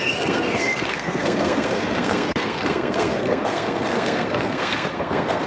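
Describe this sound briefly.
A dense, unbroken barrage of fireworks and firecrackers going off all around, with rapid overlapping bangs and crackling.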